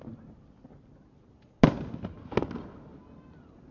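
Aerial fireworks shell bursting with a sharp bang about two seconds in. A second bang and a few smaller cracks follow within a second, then trail away.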